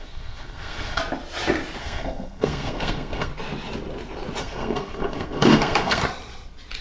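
Cardboard box and moulded plastic packaging being handled as a toy drone is worked out of its tray: rustling, scraping and a run of light knocks, with one sharp knock, the loudest, about three-quarters of the way through.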